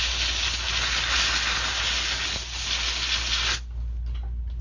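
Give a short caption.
Compressed air blowing dust out of a PS4 power supply in two long bursts of hiss.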